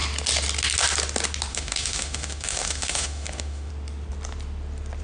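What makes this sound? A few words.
foil wrapper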